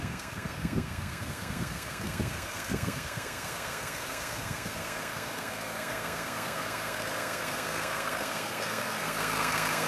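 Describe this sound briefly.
New Holland TV-series tracked tractor pulling a trail groomer drives past.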